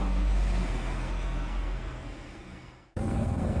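Low steady rumble of outdoor street noise on a phone microphone, fading out over a couple of seconds into a moment of silence about three seconds in, then cutting straight back in.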